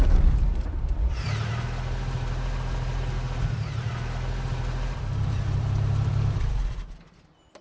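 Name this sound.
car engine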